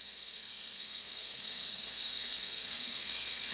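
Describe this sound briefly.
Steam whistle on a Weeden No. 34 toy steam engine's boiler blowing.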